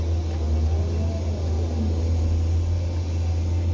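Caterpillar 345 hydraulic excavator's diesel engine running steadily under working load, heard from inside the operator's cab as a deep, even drone, while the upper structure swings.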